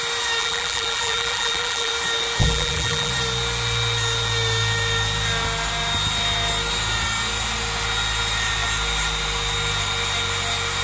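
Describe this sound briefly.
Dremel rotary tool running at speed through its flex shaft, a steady high whine, as its small ball-shaped bit grinds into the wood of a carving.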